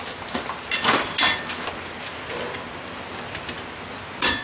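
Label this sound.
hammer on anvil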